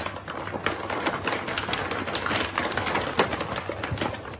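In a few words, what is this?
plastic bag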